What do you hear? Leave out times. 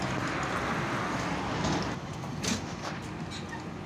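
Hannover TW 6000 tram.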